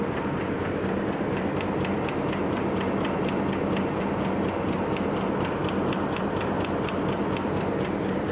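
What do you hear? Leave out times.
Heidelberg Speedmaster XL 106-8-P press with its CutStar reel sheeter running in production: a steady, loud mechanical din.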